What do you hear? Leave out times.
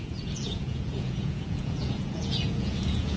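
Small birds chirping and tweeting, many short calls scattered throughout, over a steady low rumble.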